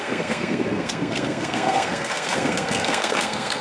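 Scattered clicks and knocks from a grey plastic drawer unit and the things in it being handled, over a steady background hiss.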